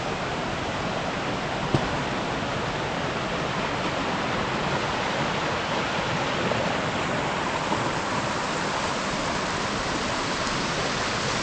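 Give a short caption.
Shallow spring-fed stream rushing over rocks.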